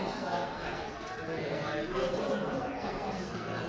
cologne, mainzer str, mainzer hof
inside the mainzer hof restaurant on an early evening
soundmap nrw: social ambiences/ listen to the people in & outdoor topographic field recordings